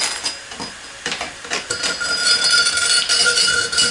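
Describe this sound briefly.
Homemade steel tongs made of rebar and flat bar being worked down around a clay graphite crucible inside a small foundry: a few separate clicks.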